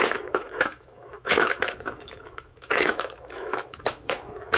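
Plastic Hungry Hungry Hippos game being played: hippo levers pressed so the heads snap forward, making a series of sharp plastic clacks, about six at irregular intervals.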